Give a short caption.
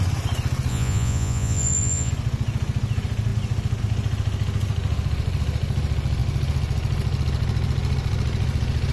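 KTM 390 Duke's single-cylinder four-stroke engine running as the bike is ridden slowly at low throttle, freshly started after a month standing unused.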